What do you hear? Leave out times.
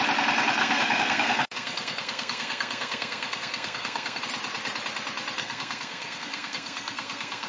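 Power tiller's single-cylinder diesel engine running steadily with a fast, even chugging.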